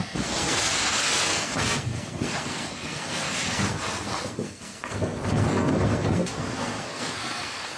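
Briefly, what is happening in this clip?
Wind rushing over the microphone, swelling and easing, in a few short pieces that cut off abruptly.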